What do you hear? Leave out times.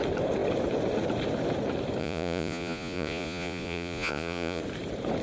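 Mountain bike riding along a dirt singletrack: a steady rush of tyre and trail noise that swells and eases.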